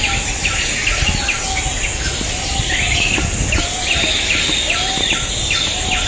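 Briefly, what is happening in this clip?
Rural outdoor ambience: a steady high insect buzz and scattered bird calls, over a low rumble of wind on the microphone, with many light taps and knocks.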